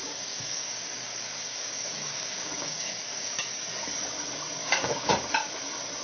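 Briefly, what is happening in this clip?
Kitchen tap running steadily while dishes are washed, a continuous hiss of water.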